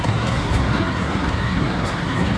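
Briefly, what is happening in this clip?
A truck engine idling steadily, a constant low rumble.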